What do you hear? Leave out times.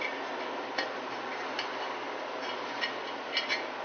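Rear-axle gear oil running and dripping from the loosened differential cover into a plastic drain pan, with scattered light ticks and taps as the stamped-steel cover is worked off the housing.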